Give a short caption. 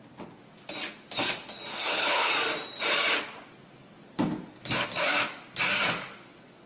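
Cordless drill driving screws into a light-switch wall plate.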